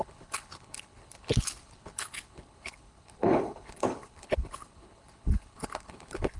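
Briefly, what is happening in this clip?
Glossy slime handled by hand: sticky pops and crackles as it is pulled out of its tray and squeezed.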